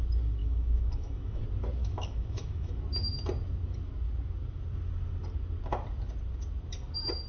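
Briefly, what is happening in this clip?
Scattered light clicks and taps of small repair tools working on a phone, over a steady low rumble.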